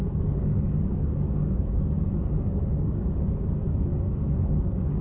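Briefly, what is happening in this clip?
Steady low rumble of a car's engine and road noise inside the cabin while driving.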